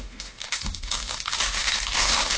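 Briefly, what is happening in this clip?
Foil trading-card pack crinkling and tearing as it is opened by hand.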